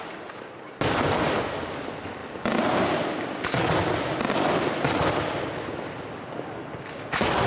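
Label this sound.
fireworks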